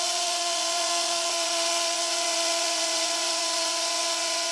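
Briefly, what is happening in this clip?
M-Jet 35 3D-printed jet drive pump starting up on a thrust test stand: a loud rush of water jet spray, with the pump's electric motor whine climbing in steps as the speed is raised.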